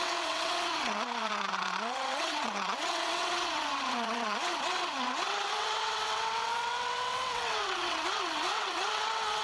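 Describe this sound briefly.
Novarossi two-stroke nitro engine in a Kyosho Inferno MP9 TKI3 1/8 buggy, heard from on board, revving up and down around the track. Its pitch climbs through each straight, drops sharply off the throttle and blips in quick ups and downs through the corners, over a steady hiss.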